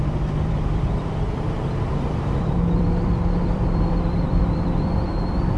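Car engine running steadily at cruising speed with tyre and road noise, heard from inside the cabin. A faint high whine joins about three seconds in.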